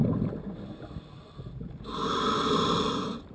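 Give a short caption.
Scuba diver breathing through a regulator: each inhale is a short hiss through the demand valve, and each exhale is a longer low gurgle of bubbles.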